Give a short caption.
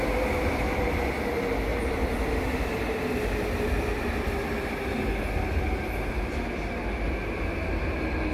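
Seoul Subway Line 2 electric train pulling into a station: wheels rumbling on the rails and traction motors whining, the whine gliding down in pitch as the train brakes.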